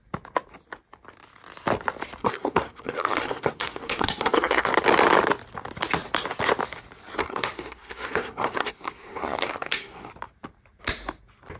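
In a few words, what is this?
plastic packaging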